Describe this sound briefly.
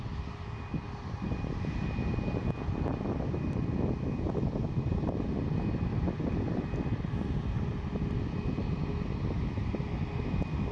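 The CFM LEAP-1B turbofan engines of a Boeing 737 MAX 8-200 running as the jet rolls slowly along the runway.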